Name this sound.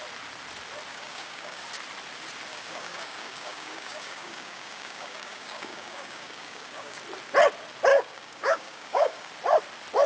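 dog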